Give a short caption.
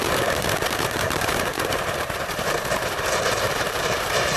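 Shogun 'Tailgate Party' 500-gram fireworks fountain spraying, a dense steady hiss and crackle.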